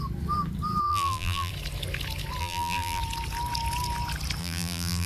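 A faint whistled tune: short gliding notes, then one long held note with a slight waver, over a steady low rumble and a fine crackling hiss.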